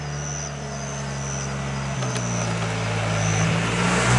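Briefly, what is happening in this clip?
A motorcycle approaches and passes close by.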